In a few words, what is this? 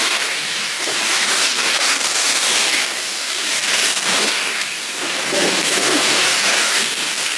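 waves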